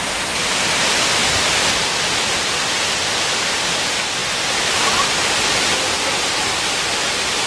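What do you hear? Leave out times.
Shiraito Falls, many thin curtains of water pouring down a rock cliff into a pool, making a steady, loud rush of falling water.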